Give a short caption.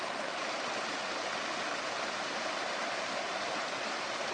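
Gibbon River's shallow water rushing steadily over a rocky riffle.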